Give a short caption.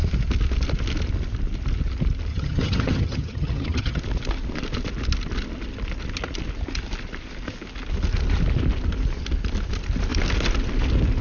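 Mountain bike being ridden over rough trail: tyres crunching and clattering over rocks and roots, with sharp rattles from the bike. Wind rumble on the camera microphone runs under it all, swelling and dipping.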